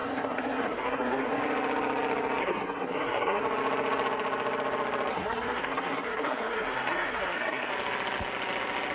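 Piston aircraft engine running at a steady drone, even in pitch and level throughout, with the dull, noisy sound of an old film soundtrack.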